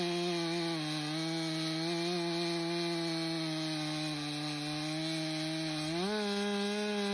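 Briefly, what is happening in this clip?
Stihl MS 400 C chainsaw's 67 cc two-stroke engine running at high revs while cutting through a large log.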